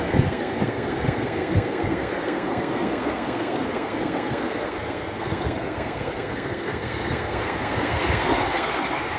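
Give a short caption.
Small waves breaking and washing up on a pebble beach, with gusts of wind rumbling on the microphone.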